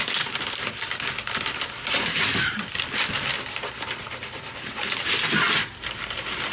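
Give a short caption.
Tissue crinkling and rubbing as gloved hands wipe soap batter off the rim of a soap mold: a dense run of small crackles and rubbing sounds.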